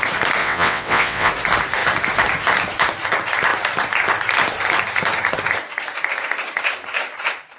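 Canned audience applause, a crowd clapping, that thins out near the end and stops.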